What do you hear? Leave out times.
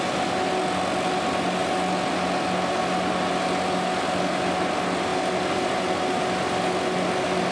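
Diesel power pack of a self-propelled modular transporter (SPMT) running at a constant speed, driving the transporter slowly under a 180-tonne tank. It makes a loud, steady drone with a constant whine over it, unchanged throughout.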